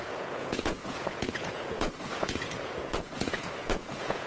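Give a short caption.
Wolff Artillery 120-shot fireworks cake firing.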